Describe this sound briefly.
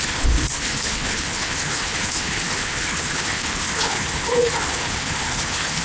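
Small hail and rain falling steadily on a paved patio: a dense, even patter with scattered sharper ticks.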